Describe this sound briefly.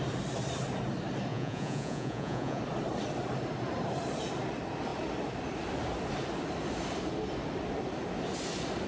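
New York City subway R62A train pulling into a station on a curve, its wheels rumbling and clattering on the rails.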